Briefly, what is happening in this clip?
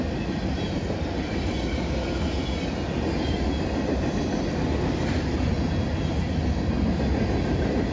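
Norfolk Southern freight train's covered hopper cars rolling past close by, a steady rumble and clatter of steel wheels on the rails.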